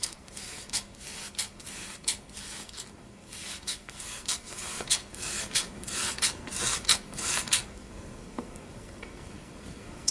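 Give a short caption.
Hand-held spray bottle misting a terrarium.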